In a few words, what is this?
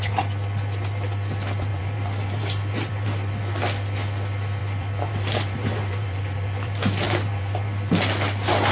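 paper wrapper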